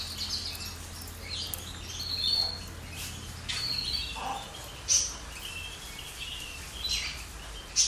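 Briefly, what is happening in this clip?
Caged European goldfinch singing: a long run of short twittering notes and chirps, over a steady low hum.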